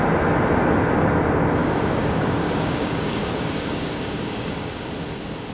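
Sound composition: a dense rushing noise over a faint low drone. It swells in suddenly, is loudest about half a second in, then slowly fades.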